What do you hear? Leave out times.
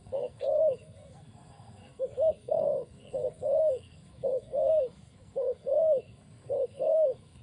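Spotted dove cooing.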